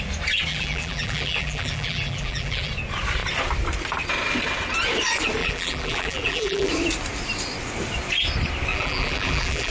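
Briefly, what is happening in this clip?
Birds in an aviary flapping their wings, with scattered short chirps and clicks.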